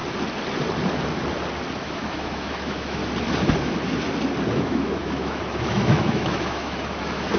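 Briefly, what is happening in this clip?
Sea waves washing and splashing against a rocky shore.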